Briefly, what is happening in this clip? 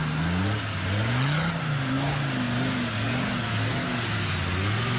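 Off-road vehicle engine running at steady revs.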